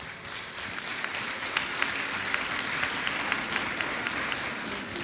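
Audience applauding, many hands clapping in a steady patter that builds up in the first half-second and eases off near the end.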